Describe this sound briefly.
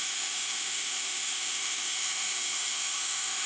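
Electric motor and gear train of a LEGO Technic Mercedes truck whirring steadily as it lowers the tipper bed.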